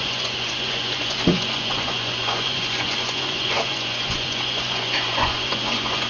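A plastic zip-top bag of sliced bitter gourd crinkling and crackling in short irregular bursts as hands press the air out and squeeze the zipper seal shut, with the loudest crackle about a second in. A steady hum and hiss runs underneath.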